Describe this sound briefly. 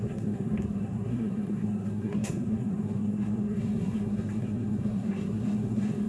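A steady low hum, with a few faint clicks and soft chewing as a piece of oily baked tortilla is eaten.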